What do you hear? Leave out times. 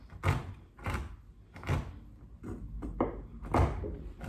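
Large kitchen knife rough-chopping almonds on a wooden cutting board.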